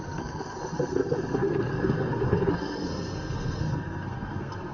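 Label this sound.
scuba regulator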